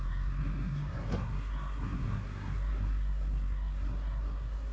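Motor vehicle engine running steadily, a low continuous hum, with a single sharp click a little over a second in.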